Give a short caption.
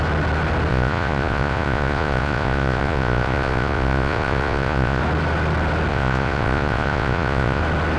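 Quadcopter's electric motors and propellers whirring steadily in flight, heard close from the onboard camera, with a steady high whine over a low hum.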